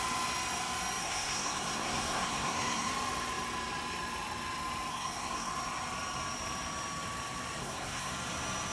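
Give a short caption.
Battery-powered Walkera Lama 400 radio-controlled helicopter in flight: a steady electric motor and rotor whine whose pitch wavers as it maneuvers.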